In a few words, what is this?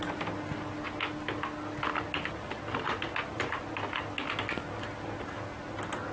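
computer keyboard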